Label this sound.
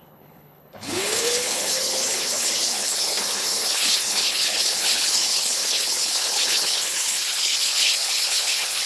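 electric motor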